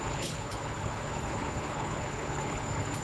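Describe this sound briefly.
A steady mechanical drone with a low hum and a rushing hiss, with a few faint clicks.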